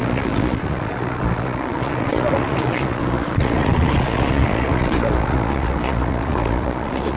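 A few sharp single knocks of a tennis ball, struck or bounced, the loudest about two seconds in and two more later, over a steady low outdoor rumble.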